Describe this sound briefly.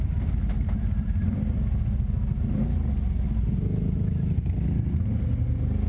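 ATV engine running under load as the quad rides along a dirt trail, heard from on board, the engine note rising and falling with the throttle.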